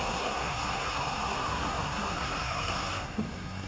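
A steady whirring noise with a high whine, running for about three seconds and then cutting off: an incidental household noise in a working kitchen, not part of the cooking.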